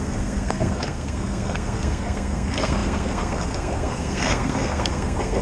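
Small waves lapping and sloshing around a wading angler, with a faint low steady hum under them. A few light clicks and rustles come from hands working a scent bottle and a soft-plastic lure.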